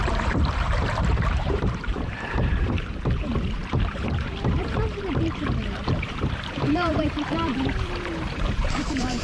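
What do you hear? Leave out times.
Water sloshing against a moving kayak's hull on a lake, with occasional knocks on the hull and wind rumbling on the microphone.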